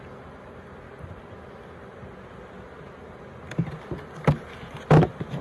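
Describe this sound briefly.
Honeybees buzzing steadily around an open hive.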